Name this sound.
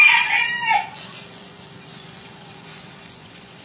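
rooster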